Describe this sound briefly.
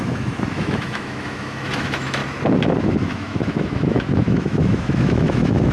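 Open-top sightseeing bus driving through town, heard from the open upper deck: engine running under uneven wind and road rumble.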